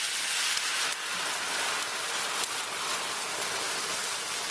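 Sous vide bag juices with butter poured into a hot skillet around searing eye round steaks, sizzling hard. Loudest right at the start as the liquid hits the pan, then a steady, dense sizzle.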